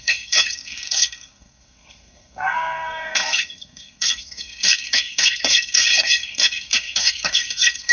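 Spatula scraping and clinking against a metal kadai in quick repeated strokes as cardamom pods are dry-roasted. The strokes pause about a second in. During the pause a single bleat about a second long sounds, and the strokes then resume, faster and denser.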